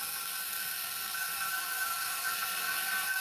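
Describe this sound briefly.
Air hissing steadily into the evacuated 32-inch flat-faced Panasonic CRT picture tube through its just-popped seal, the tube losing its vacuum.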